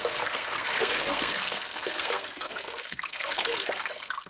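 Water splashing and pouring, a steady rushing noise with small splatters, dipping briefly near the end.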